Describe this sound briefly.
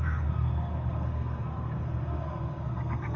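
Bird calling.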